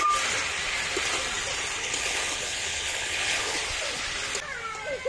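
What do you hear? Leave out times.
Chicken and carrots sizzling as they fry in a wok.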